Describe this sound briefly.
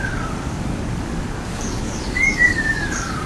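Ruddy kingfisher calling.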